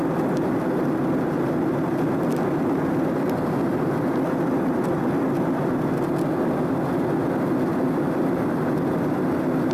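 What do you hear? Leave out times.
Steady roar of a jet airliner's engines and rushing air, heard inside the passenger cabin in flight, even and unbroken.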